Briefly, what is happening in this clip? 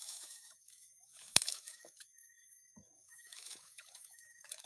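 Shallow water splashing, sloshing and dripping in irregular bursts, with short knocks, as a wire-framed net crab trap is handled and lifted.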